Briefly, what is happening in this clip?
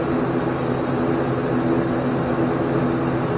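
ATR 42-500's turboprop engines and propellers droning steadily, heard from inside the cockpit, a constant hum with several steady tones over engine noise.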